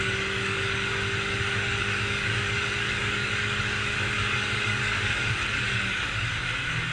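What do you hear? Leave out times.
Honda CRX race car's four-cylinder engine under hard acceleration.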